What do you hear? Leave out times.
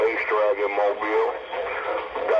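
A voice coming in over a Magnum S-9 radio's speaker, thin and narrow-sounding, talking steadily.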